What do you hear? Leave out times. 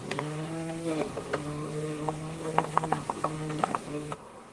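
Honeybees buzzing close to the microphone, a steady hum whose pitch wavers slightly.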